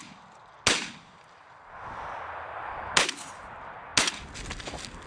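Four shotgun shots in two pairs. Two come about a second apart at the start, and two more about a second apart some three seconds in. Each crack is followed by a short fading echo.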